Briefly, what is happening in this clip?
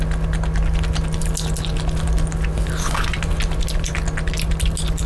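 Close-up eating sounds: a person chewing and biting food, with a few sharp clicks, over a steady low hum.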